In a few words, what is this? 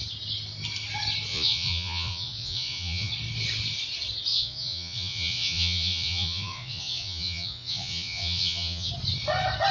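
rooster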